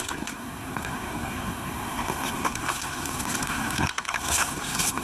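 Scattered clicks, knocks and rustles of a handheld camera being moved and handled, over a steady low hiss, with a sharper knock about four seconds in.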